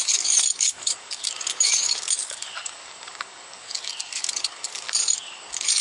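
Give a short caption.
Clicks and key jangles from the JLG 601S boom lift's ground control panel as the emergency-stop button and switches are worked.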